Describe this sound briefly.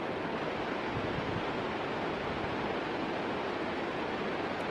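Steady rushing of a glacial mountain river running over boulder rapids.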